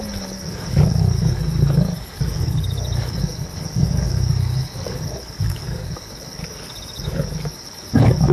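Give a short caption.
Lions squabbling over a kill.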